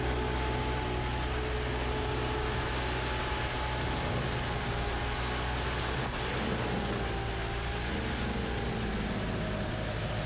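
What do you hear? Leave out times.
Green Climber LV600 remote-controlled tracked mower running hard with its Kohler engine and forestry mulcher rotor spinning.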